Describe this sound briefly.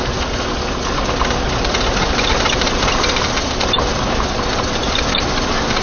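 A 1982 Fleetwood Tioga motorhome under way: a steady engine drone with road noise.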